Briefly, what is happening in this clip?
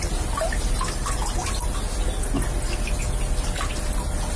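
Small drips and light splashes of water as hands and a plastic basket move in a shallow pond, with scattered faint clicks, over a steady low hum.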